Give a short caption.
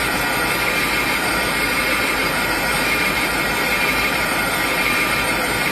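Craft heat tool blowing steadily, a rush of hot air with a faint steady whine from its fan, drying wet watercolour ink on paper.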